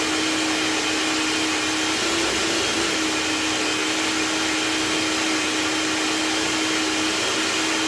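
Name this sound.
food processor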